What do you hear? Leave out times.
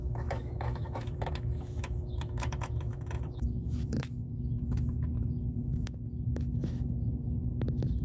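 Scattered sharp metallic clinks and taps of a hand tool and metal parts while a new timing-chain tensioner is fitted into the engine block of a Ford 4.0L engine, over a steady low hum.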